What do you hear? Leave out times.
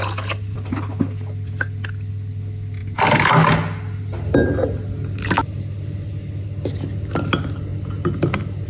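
Kitchen glassware and a spoon clinking as cubes of coffee jelly are spooned into a drinking glass, with a short pour of liquid and scattered knocks of glass on a counter.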